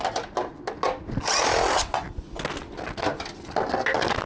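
Cordless drill running for about half a second, about one and a half seconds in, backing a screw out of a washing machine's plastic control panel. Clicks and clatter of the plastic panel being handled come before and after it.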